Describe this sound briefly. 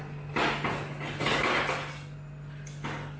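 A metal turner scraping and knocking against a frying pan while stirring minced beef, in about five separate strokes.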